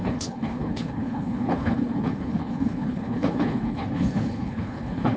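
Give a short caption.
Running noise inside a JR East 209 series 2100-subseries motor car: a steady rumble of wheels on rail, with knocks and clickety-clack from rail joints.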